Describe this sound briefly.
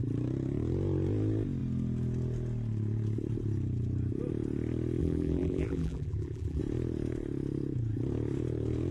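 SSR 125 pit bike's single-cylinder four-stroke engine running under way, the revs rising and falling with the throttle.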